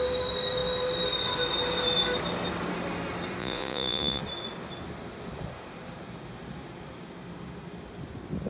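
Amtrak Pacific Surfliner passenger train with bilevel cars rolling slowly past and braking to a station stop. A high wheel-and-brake squeal fades out about halfway through, leaving a low rolling rumble that grows steadily quieter as the train comes to a halt.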